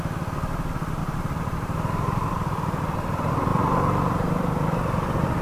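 Motorcycle engine running steadily at low speed, heard from the rider's seat.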